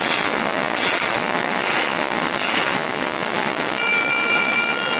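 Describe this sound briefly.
Hand sand scoop digging into wet beach sand in several short scraping strokes, over a steady wash of surf noise.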